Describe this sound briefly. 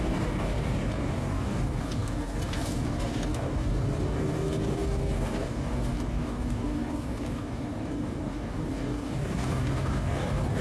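Volkswagen T4 Transporter van driving, its engine and road noise heard from inside the cab as a steady low rumble, with the engine note shifting up and down with the revs.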